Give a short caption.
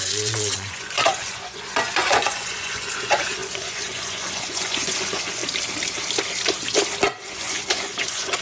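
Kitchen tap running steadily, water splashing onto cut broccoli in a small metal pot in the sink as it is rinsed.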